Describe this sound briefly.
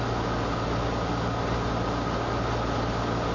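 Cessna 152's four-cylinder Lycoming engine and propeller running steadily on final approach to landing, heard inside the cabin with the rush of airflow.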